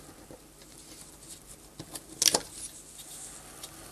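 Small clicks and light taps of a screwdriver and fingers working on a CD player's plastic drive mechanism, with a louder short cluster of clicks about two and a half seconds in.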